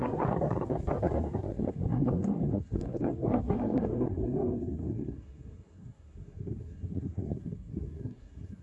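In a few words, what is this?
wind noise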